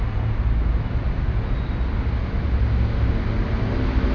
Beitou, Taipei - under the MRT track
北投區, 台北市 (Taipei City), 中華民國, 23 October 2012